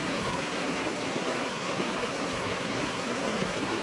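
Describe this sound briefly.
Small rocky brook pouring over a low cascade and riffle into a pool: a steady, even rush of water.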